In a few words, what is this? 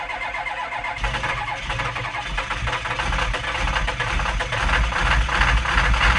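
car engine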